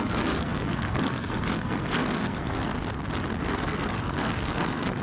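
Class S11 passenger train running along the track: a steady rush of wind and wheel-on-rail noise with a dense scatter of faint clicks.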